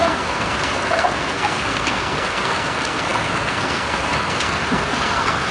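Steady rain falling on wet stone paving, an even hiss throughout.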